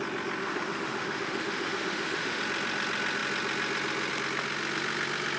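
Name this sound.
angle grinder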